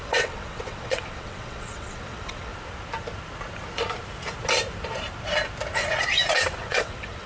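Light clicks, clinks and knocks of camping gear being handled, with some rustling. There is one sharp click just after the start and a lighter one about a second in, then a busier run of knocks and rustles in the second half.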